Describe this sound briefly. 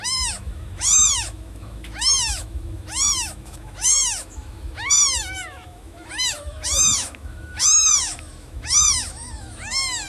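Newborn kittens meowing over and over for their mother.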